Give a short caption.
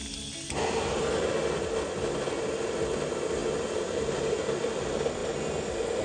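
Handheld gas blowtorch burning with a steady rushing hiss, its flame played on a bundle of cut hair.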